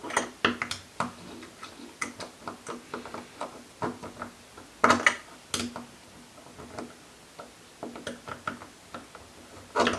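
Irregular metal clicks and taps of a screwdriver against a chrome twist-top bathtub drain stopper as the stopper is fitted and tightened in the drain, with louder clusters of clicks at the start, about four and a half seconds in, and near the end.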